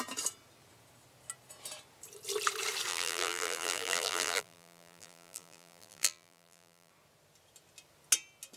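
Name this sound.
water pouring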